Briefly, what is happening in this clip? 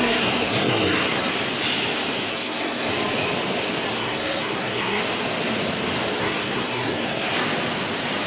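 Steady factory-floor machinery noise: an even, loud hiss with a faint high whine, swelling briefly a couple of times.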